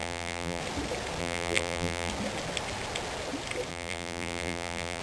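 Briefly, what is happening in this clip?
Underwater reef ambience through the camera's microphone.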